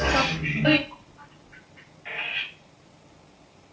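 Short bursts of garbled, voice-like sound from a Necrophonic spirit-box app: a loud burst of about a second near the start and a shorter one about two seconds in.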